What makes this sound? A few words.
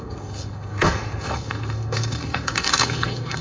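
axe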